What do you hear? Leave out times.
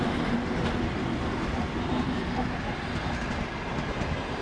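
Soviet 2TE116 twin-section diesel-electric locomotive hauling a passenger train past, its diesel engines running alongside the rumble and clatter of the wheels on the rails.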